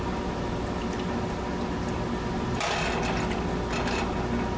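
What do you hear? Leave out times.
Macaroni in meat sauce being spooned from a pot into a baking dish with a wooden spoon: soft wet plops.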